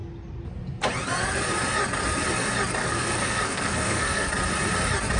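Jeep Comanche 4.0-litre straight-six cranking over on the starter without firing. The fuel pump relay and ignition coil are pulled, so it turns over steadily for a compression test. The starter engages with a sharp click about a second in, and the cranking stops at about six seconds.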